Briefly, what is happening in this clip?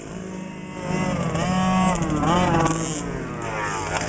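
Small two-stroke 50cc youth motocross bikes racing, their engines revving up and down over and over as the riders work the throttle through jumps and corners. The pitch keeps rising and falling, with a couple of brief dips.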